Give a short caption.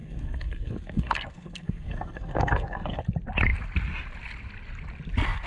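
Muffled underwater sound of a freediver swimming along a reef with a speargun: a low churning rumble of water moving past the camera housing, with scattered clicks.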